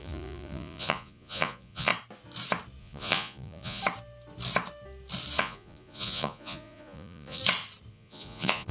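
Chef's knife chopping onion on a wooden cutting board: sharp, slightly uneven knife strikes on the wood, about two a second.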